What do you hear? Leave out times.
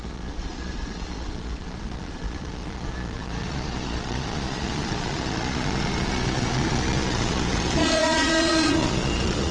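A Sri Lanka Railways M4-class diesel locomotive and its train passing close by, the engine rumble building as it approaches.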